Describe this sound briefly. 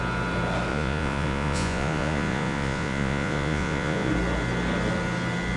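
Electric hair clipper running steadily with an even buzzing hum as it trims the hair at the nape of the neck.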